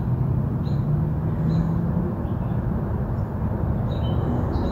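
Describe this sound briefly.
Small birds chirping and calling on and off, with a steady low background rumble of outdoor noise.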